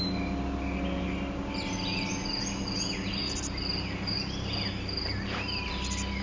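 Woodland ambience: scattered bird chirps and, from about one and a half seconds in, a fast, high pulsing insect trill, over a low steady hum.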